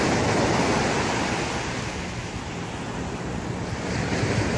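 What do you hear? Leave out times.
Ocean surf breaking and washing up the beach, with wind buffeting the microphone.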